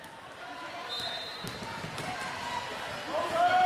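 Indoor basketball game sounds in a gym hall: a ball dribbling on the hardwood floor, a brief high squeak about a second in, and spectators' voices calling out, with a loud shout near the end.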